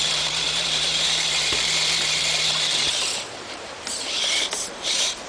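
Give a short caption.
Losi Micro Crawler RC truck's small electric motor and gears whirring in on-and-off bursts as it crawls over rocks and gravel.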